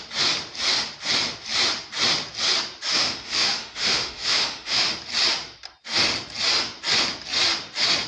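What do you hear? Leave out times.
Knitting machine carriage being run back and forth across the needle bed, knitting rows.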